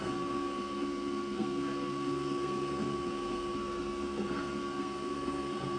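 Prusa i3 3D printer printing: its stepper motors whine in short stepped tones that change pitch every fraction of a second as the print head moves, over a steady hum.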